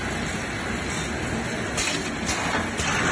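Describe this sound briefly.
YC900 wire-mesh sleeve knitting machine running steadily.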